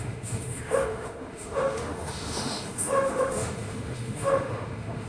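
An animal calling in short pitched bursts, five in all, about a second apart, over a low steady hum.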